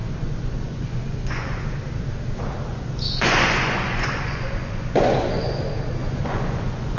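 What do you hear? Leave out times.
Jai alai ball play in a large echoing fronton: a few faint knocks early on.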